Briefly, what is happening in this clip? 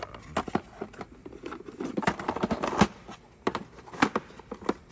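Drill bits, extractors and their cases being handled in a toolbox drawer: a run of irregular sharp clicks, knocks and clatter of metal and plastic.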